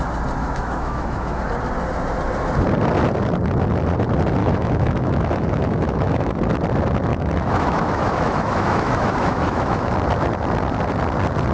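Citroën DS driving, heard from inside the cabin: a steady rush of engine, road and wind noise. It steps up abruptly about two and a half seconds in and turns brighter again about seven seconds in.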